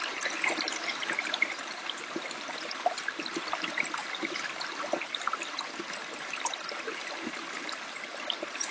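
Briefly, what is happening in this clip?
Flowing water, like a small mountain stream, with a steady rush and fine trickling.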